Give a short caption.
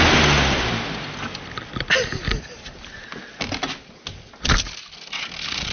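Box fan running with a steady hum and rush of air.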